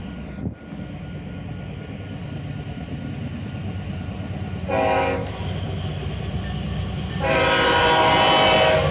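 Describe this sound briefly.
CP diesel freight locomotive approaching a level crossing, sounding its horn in the long-long-short-long crossing signal.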